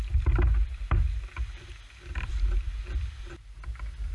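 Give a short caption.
Clattering knocks and rubbing against a plastic fishing kayak and its gear close to the microphone, over a low rumble.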